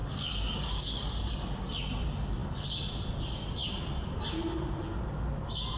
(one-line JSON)
{"title": "Früher Frühling die Vögel freuen sich", "description": "pure expression, no words.", "latitude": "52.50", "longitude": "13.40", "altitude": "39", "timezone": "Europe/Berlin"}